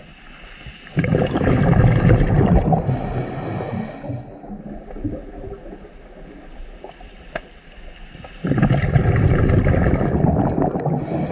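Scuba diver's exhaled breath bubbling out of the regulator underwater, in two long bursts that start suddenly about a second in and again near the end.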